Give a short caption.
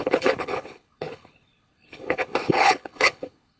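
Crusts being cut off slices of bread on a steel plate: a blade rasps through the dry crust and scrapes the metal.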